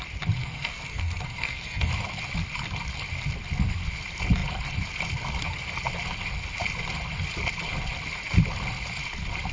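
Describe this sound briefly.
Boat and water noise on the move, with wind rumbling unevenly on the microphone.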